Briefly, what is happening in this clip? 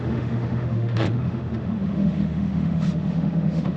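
A fishing boat's outboard motor running, over water and wind noise.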